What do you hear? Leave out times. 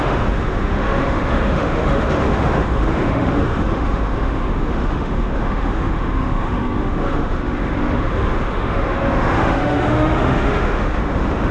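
Honda Africa Twin motorcycle engine under way in traffic, revving up and easing off several times, its pitch rising with each pull, over a constant rumble of wind on the microphone.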